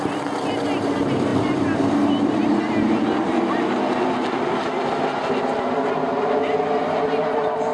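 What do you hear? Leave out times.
A pack of late model stock cars racing on a short oval, their V8 engines revving hard, the many engine notes rising and falling in pitch as the field goes round.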